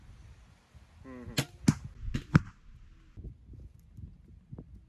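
A crossbow being shot: four sharp snaps within about a second, from the string's release and the bolt striking.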